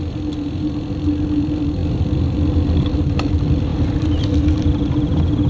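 Riding noise from a Brompton folding bike coasting along a road: a steady low rumble of wind on the microphone and tyres on asphalt, with a steady hum underneath.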